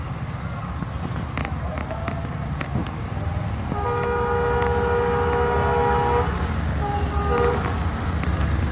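Diesel locomotive horn sounding a long multi-tone blast of about two and a half seconds a little under halfway in, then a shorter blast, over a steady low rumble of traffic and engine.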